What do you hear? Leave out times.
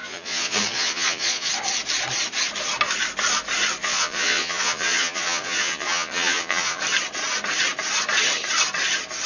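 Steel sword blade being hand-sanded with abrasive paper: rapid, even back-and-forth rubbing strokes.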